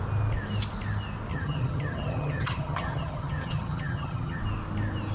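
A bird repeats a short downward-slurred whistled note, about three times a second, over a low steady rumble. A few sharp clicks come near the middle.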